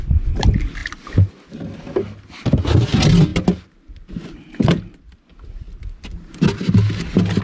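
Styrofoam cooler box being opened and handled: the lid is lifted and shifted, rubbing and knocking against the box in a series of irregular scrapes and thumps.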